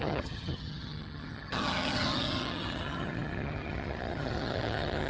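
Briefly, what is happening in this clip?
Motorcycle engine running at low speed, its pitch rising and falling as the bike is manoeuvred through slow, tight turns, with several brief thumps along the way.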